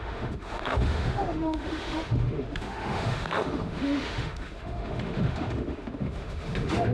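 Wind on the microphone and water lapping against the hull of a drifting fishing boat, with a few sharp clicks from handling the catch and line.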